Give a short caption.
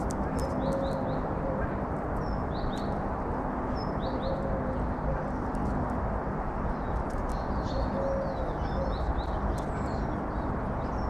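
Garden bird ambience over a steady low background hum.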